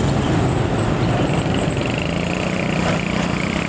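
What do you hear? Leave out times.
Motorbike and scooter engines running and pulling away in busy road traffic. The engine notes rise in pitch as bikes accelerate, over a steady wash of traffic noise.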